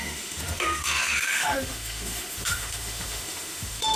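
Chopped onions, green chillies and whole spices sizzling as they fry in hot mustard oil in an aluminium pressure cooker. A steel ladle clinks against the pot a few times, once near the end with a short ring.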